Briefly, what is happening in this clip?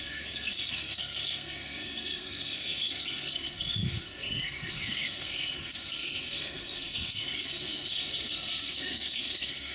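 Chorus of small songbirds chirping and warbling, continuous and fairly faint.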